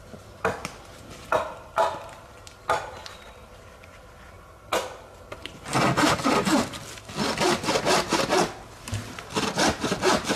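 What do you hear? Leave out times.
Wooden poles and logs knocking sharply, one knock at a time at irregular intervals.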